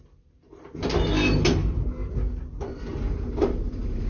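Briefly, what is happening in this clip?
Old ZREMB passenger lift.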